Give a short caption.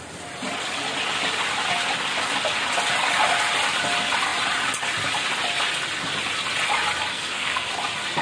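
Krupuk crackers sizzling loudly in hot frying oil in a wok.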